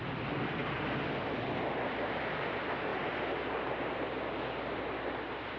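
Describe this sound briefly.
Aircraft engine sound: a steady droning engine with a pitched hum.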